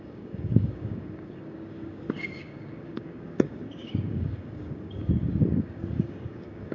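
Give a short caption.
Tennis rally: sharp pops of the ball struck by racket strings and bouncing on the hard court, several spread over the stretch.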